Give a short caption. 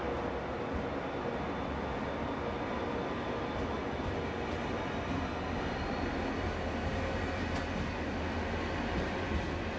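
Train running at a station platform.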